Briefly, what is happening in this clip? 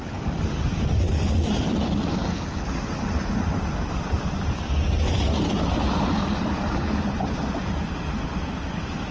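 City street traffic: cars passing by one after another, each swelling and fading, over a steady street hum.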